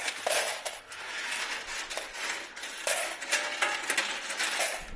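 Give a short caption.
Metal coins clinking and sliding against one another in rapid, continuous jingles as a hand gathers them in a coin pusher machine's payout tray.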